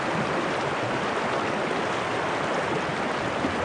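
Shallow river rushing over rocks close to the microphone: a steady, even water noise.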